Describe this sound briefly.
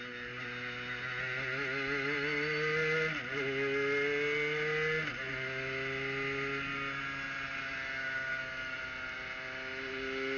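Kohler-powered Prototype 1 race car's engine heard from the cockpit, pulling hard through the gears.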